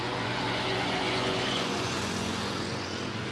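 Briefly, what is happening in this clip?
Road traffic passing on a highway: diesel trucks, buses and motorcycles drive by one after another, their engines swelling and fading as each goes past.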